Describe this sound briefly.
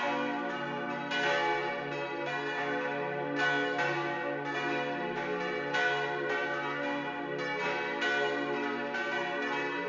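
Full peal of a church's bells, the main peal tuned d', f♯', a', b', ringing together.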